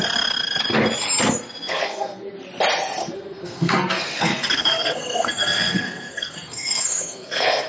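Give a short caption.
Factory-floor clatter from mask-making machinery: repeated sharp clicks and knocks, with short high beeping tones that come and go. Indistinct voices sound in the background.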